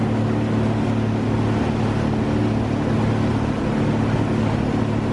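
Motorboat engine running at a steady cruising speed, a constant low hum under the rush of wind and water.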